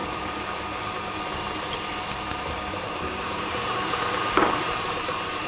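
Stand mixer running steadily at medium-high speed with its paddle beating cake batter: an even whirring hiss. A single light tap sounds about four and a half seconds in.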